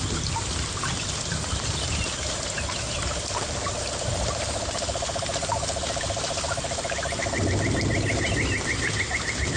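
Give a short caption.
Forest ambience with animal calls.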